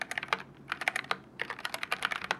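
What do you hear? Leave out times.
Fast, continuous typing on a Tecware Phantom Elite full-size mechanical keyboard.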